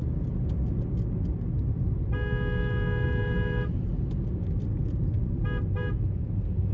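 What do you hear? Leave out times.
Steady low rumble of road and engine noise inside a moving car.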